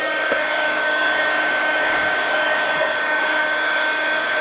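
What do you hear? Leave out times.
Handheld electric hot-air dryer running steadily with a fan whine, drying wet paint on a pumpkin.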